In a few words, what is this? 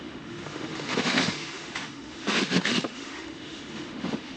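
footsteps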